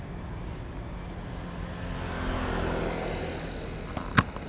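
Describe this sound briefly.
Street traffic: a steady low rumble.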